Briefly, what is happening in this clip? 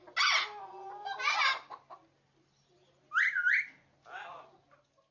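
Chickens calling.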